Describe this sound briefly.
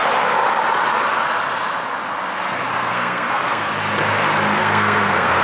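Street traffic.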